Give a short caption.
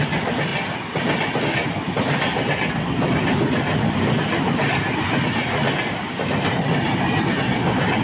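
Express train, hauled by an electric locomotive, passing a platform at speed without stopping.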